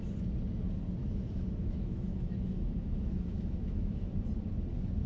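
Steady low rumble inside the cabin of an Airbus A350-900 taxiing, its Rolls-Royce Trent XWB engines running at low taxi power.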